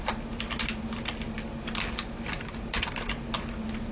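Typing on a computer keyboard: a quick, irregular run of keystroke clicks over a faint steady hum.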